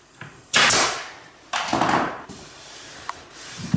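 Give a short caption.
Pneumatic nail gun firing nails into wooden window trim.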